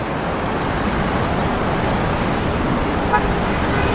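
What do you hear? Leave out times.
Street traffic noise swelling in and holding steady, a constant hum of passing vehicles.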